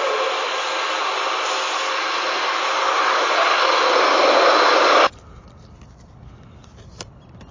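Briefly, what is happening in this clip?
Automatic car wash heard from inside the car: water spray and cloth brushes scrubbing over the windshield and body, a steady dense rushing and rubbing.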